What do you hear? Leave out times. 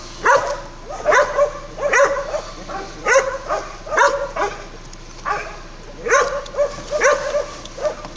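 Stray dog barking over and over.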